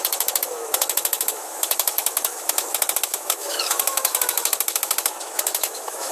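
Hammer striking a wooden board laid across the top of a vinyl fence panel, driving its stakes into the ground: sharp wooden knocks in quick runs of about ten a second, with short pauses between runs. The knocking stops near the end.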